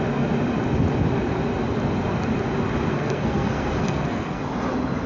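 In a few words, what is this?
siren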